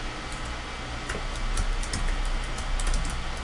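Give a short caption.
Typing on a computer keyboard: scattered, uneven light keystrokes.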